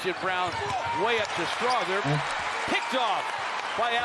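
Basketball sneakers squeaking on a hardwood court: many short, overlapping squeaks that rise and fall in pitch as players run and cut, with a ball bouncing.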